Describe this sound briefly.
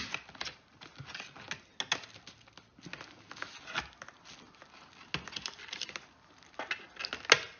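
Plastic pry tool scraping and clicking irregularly against the plastic tabs and metal plate of an Asus X202E-series laptop as the clips are worked loose, with some crinkling of the bubble wrap underneath.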